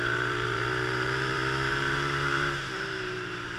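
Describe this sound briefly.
Small single-cylinder engine of a vintage three-wheeler ATV racing hard on a dirt oval, its revs rising and dipping again and again through the laps.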